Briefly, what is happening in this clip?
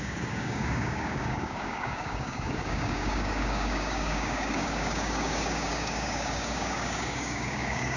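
Heavy truck engine running in street traffic.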